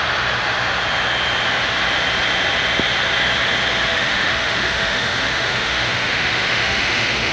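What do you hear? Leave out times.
Boeing 777F freighter's two GE90 turbofans at departure thrust. The jet noise carries a steady whine and fades slowly as the aircraft moves away.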